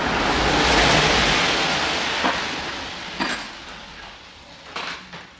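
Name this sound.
tools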